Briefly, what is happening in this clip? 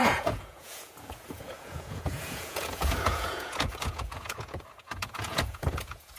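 Opel Insignia's plastic dashboard trim being worked loose by hand from its stiff clips: a run of small clicks and rattles.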